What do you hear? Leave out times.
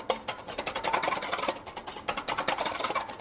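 Wire balloon whisk beating egg whites by hand in a stainless steel bowl: a fast, continuous run of clicking, scraping strokes of the wires against the metal. The whites are still at the loose, foamy early stage, being whipped alone before any sugar goes in.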